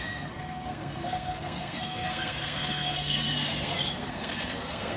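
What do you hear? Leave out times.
Alishan Forest Railway diesel train passing close by on a curve of its narrow-gauge track. The diesel locomotive's engine runs under the rumble of the cars. The wheels squeal against the curved rails in thin high tones that come and go.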